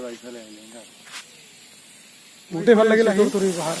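A man talking, over a steady hiss; the voice and hiss get louder about two and a half seconds in.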